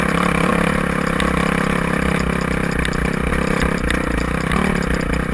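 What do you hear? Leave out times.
Off-road dirt bike engine running at low to middling revs as the rider works the throttle up a rocky trail, its pitch rising and falling.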